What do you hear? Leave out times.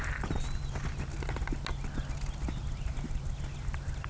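Hoofbeats of a horse ridden around a sand arena, a run of short, irregular dull knocks, over a steady low rumble.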